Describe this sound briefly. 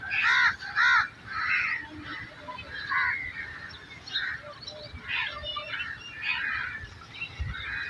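Crows cawing repeatedly, faint, short calls scattered throughout.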